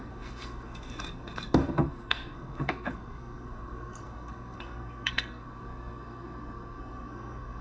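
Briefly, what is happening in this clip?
Stainless steel jigger and shaker tin clinking, and glass liquor bottles knocking on a stone counter, while spirits are measured and poured. Scattered sharp knocks.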